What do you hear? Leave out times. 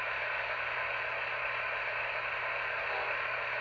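Model train running on its layout: a steady rattle of the motor and wheels rolling on the track, with a low hum beneath.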